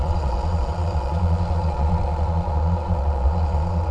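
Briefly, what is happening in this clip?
Catamaran water bus's engines running steadily under way: a constant drone over a deep rumble.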